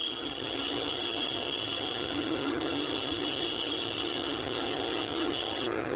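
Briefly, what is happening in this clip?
Metal lathe running while a carbide-insert turning tool cuts a brass workpiece: a steady machine hum under a high, steady cutting whine.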